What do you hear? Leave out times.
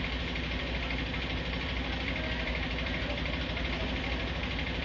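Heavy truck diesel engine idling steadily, a constant low rumble.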